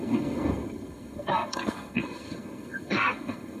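A person coughing: two sharp coughs about a second and a half apart, with a smaller one between them.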